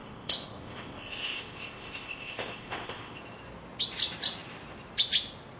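Taiwan blue magpie giving short, loud, harsh calls: one, then a quick run of three about four seconds in, then two more. Fainter chirping from other birds comes in between the calls.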